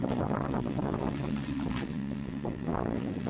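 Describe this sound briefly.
Snowmobile engine running at low speed as the sled drives up the ramp into an enclosed trailer.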